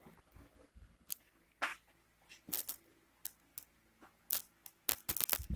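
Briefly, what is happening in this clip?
Scattered small clicks, taps and rustles of hands handling a small toy from a blind bag and its wrapper on a table.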